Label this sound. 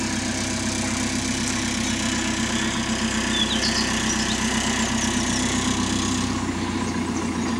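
car engine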